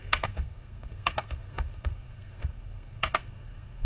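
A few light, sharp clicks at irregular intervals, some in quick pairs, over a faint low background hum.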